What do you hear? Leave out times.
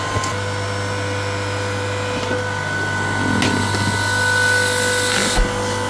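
Log splitter's motor running with a steady hum while it presses a wooden block against a tyre to break the bead off the rim.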